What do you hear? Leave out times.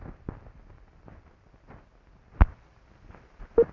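Old film soundtrack running over a countdown leader.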